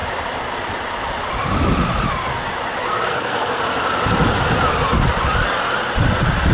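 Honda Africa Twin CRF1000L motorcycle riding slowly through heavy traffic beside a city bus. Low gusts of wind rumble on the microphone every second or so. From about one and a half seconds in, a faint whine wavers up and down in pitch.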